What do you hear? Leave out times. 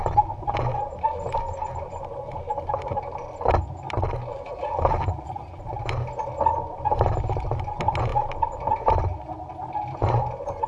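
Electric-powered Allis-Chalmers Model G tractor running through the rows with its basket weeder, a steady wavering hum under frequent knocks and rattles from the tractor and implement.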